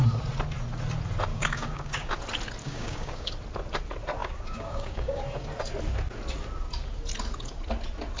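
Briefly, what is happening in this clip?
Two people eating rice and curry with their hands: chewing and wet mouth smacks.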